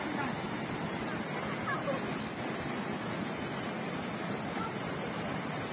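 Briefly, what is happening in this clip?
Small waterfall pouring over rock into a shallow pool and crashing onto people standing under it: a steady, unbroken rushing of water.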